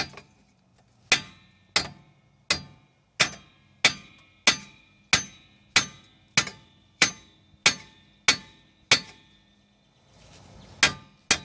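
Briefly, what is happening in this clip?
Hammer blows on the steel steering knuckle of a 2006 Chevrolet Aveo, struck to break the stuck knuckle loose from the lower control arm.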